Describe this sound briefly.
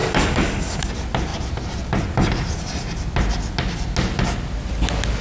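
Chalk writing on a chalkboard: irregular taps and short scratchy strokes as the words are written.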